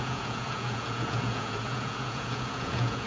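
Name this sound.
3D printer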